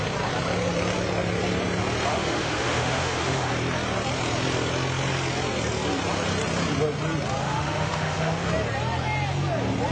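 ATV engines running as the quads churn through a mud pit, with the engine note shifting a little midway, under a crowd of spectators talking.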